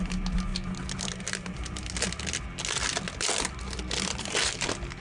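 Foil wrapper of a trading-card pack being torn open and crinkled by hand, in a few short bursts of rustling, the loudest about three and a half seconds in.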